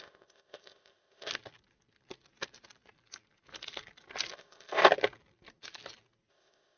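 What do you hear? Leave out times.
2022 Donruss baseball cards being flipped through by hand: scattered short rustles and slides of card stock.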